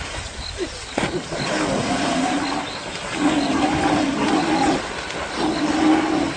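Splashing in river water, then three long, low, moaning calls held a second or more each, from a waterbuck caught in the water by a lion.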